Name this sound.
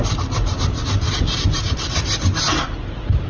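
knife cutting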